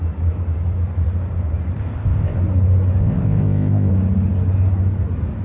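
A steady low hum that grows louder in the middle, with faint background voices beneath it.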